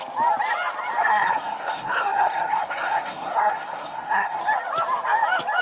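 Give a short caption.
A large flock of snow geese calling, a dense chorus of overlapping high yelps and cackles.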